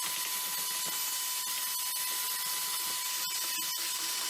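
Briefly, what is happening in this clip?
Electric heat gun blowing steadily, softening old paint on a steel tube frame so it can be stripped.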